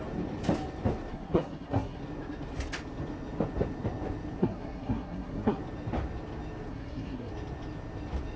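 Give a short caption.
Metre-gauge diesel railcar of the Chemins de Fer de Provence running on jointed track, its wheels clicking over the rail joints.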